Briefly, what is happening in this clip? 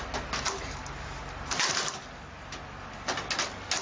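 Steel pry bar levering and knocking against a steel expanding security gate, the gate's metal lattice rattling and clanking in irregular clicks and knocks throughout.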